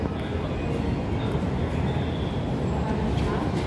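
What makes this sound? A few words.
subway train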